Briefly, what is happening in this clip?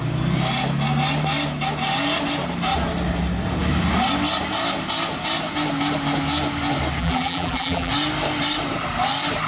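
A car doing a burnout: the engine is held at high revs that swing up and down again and again, over the steady hiss and squeal of spinning tyres, with many sharp crackles.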